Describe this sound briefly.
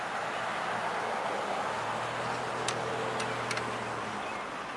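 Road traffic going by: a steady hiss of tyres and engine hum that swells and fades as vehicles pass.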